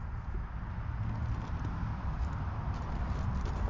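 Footsteps crunching on gravel, a few faint scattered steps, over a steady low rumble on the microphone.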